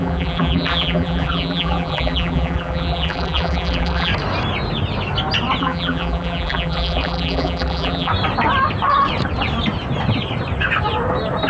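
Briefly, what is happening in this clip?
A flock of chickens calling continuously: many short, high peeps and clucks overlapping.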